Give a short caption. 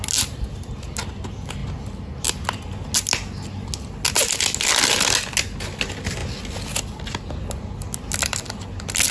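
Plastic packaging of an L.O.L. Surprise! Boys doll's blind-ball accessories being torn open and crinkled by hand. It comes in bursts of rustling.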